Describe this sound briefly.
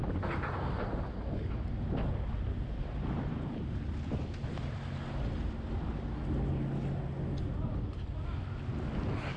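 A trawler's engine and deck machinery drone steadily while chain and steel rigging clank and knock as the trawl gear runs out over the stern, with the wake churning and wind buffeting the microphone.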